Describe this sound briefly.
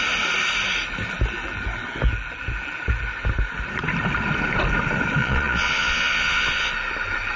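Scuba regulator breathing underwater.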